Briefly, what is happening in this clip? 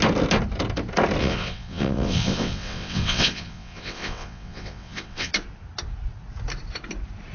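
Hand socket ratchet clicking in runs as short half-inch bolts are backed out of a throttle cable bracket, with a few louder metal knocks.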